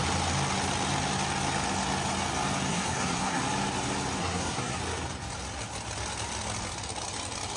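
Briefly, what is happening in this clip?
Monster truck engine running hard.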